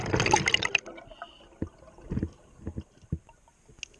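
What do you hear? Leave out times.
Underwater sound of a scuba diver breathing through a regulator.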